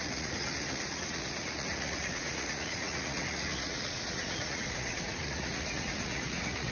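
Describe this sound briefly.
Track renewal train excavating and renewing the ballast: a loud, steady mechanical din from its engines and digging gear.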